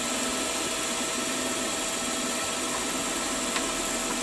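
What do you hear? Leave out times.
Milling machine running with a steady hum.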